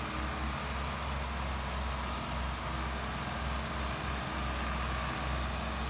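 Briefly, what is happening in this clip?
Diesel tractor engines, a three-cylinder Ford 4610 and a four-cylinder Massey Ferguson 165, running hard together as they pull a loaded sugarcane trolley out of a field.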